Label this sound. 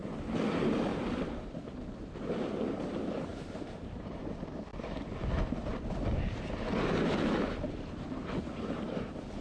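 wind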